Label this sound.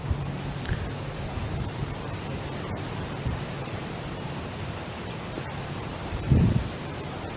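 cricket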